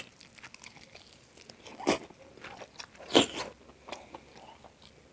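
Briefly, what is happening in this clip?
Crisp flour-and-starch coating of fried chicken crunching as it is bitten and chewed, in scattered sharp crunches with short quiet gaps between.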